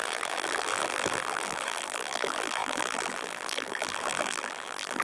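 River water rushing and gurgling around a paddled kayak on a riffle, with short splashes scattered throughout.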